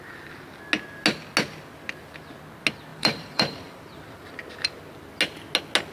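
Hammer blows on a steel punch held against an excavator final drive bearing, driving the bearing off its seat. About ten sharp metal-on-metal strikes come in short runs of two or three, some with a brief ring.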